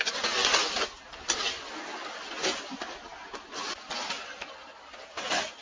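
Pebbles and coarse sand crunching and rattling on a beach in irregular bursts about once a second, with a soft hiss between them.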